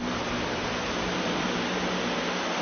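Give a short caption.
Steady hiss and low hum of air conditioning and ventilation in a basement room.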